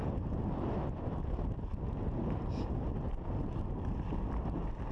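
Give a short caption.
Wind buffeting the camera microphone and mountain-bike tyres rolling over a dirt road make a steady rumble, with occasional faint clicks.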